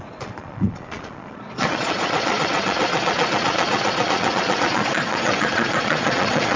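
Diesel van engine cranking on its starter motor with an even chugging of about four to five beats a second that does not catch and settle into an idle: a hard-starting engine that will not fire. A single knock comes just before the cranking begins.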